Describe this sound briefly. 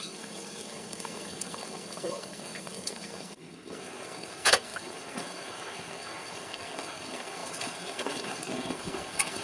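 Chicken curry bubbling and simmering in a clay pot, a steady soft sizzle.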